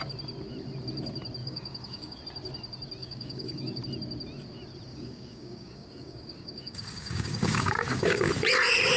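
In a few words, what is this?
warthog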